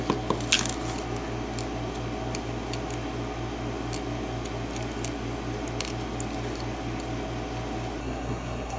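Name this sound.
lock pins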